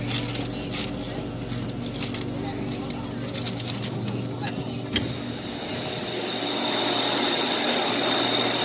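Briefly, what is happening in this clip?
Interior of a BTS Skytrain EMU-A train coming to a stop at a platform.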